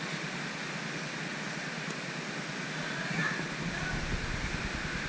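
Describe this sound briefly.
Steady mechanical whir and hiss of room background noise.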